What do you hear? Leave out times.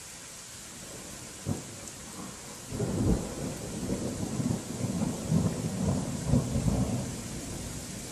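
Thunder.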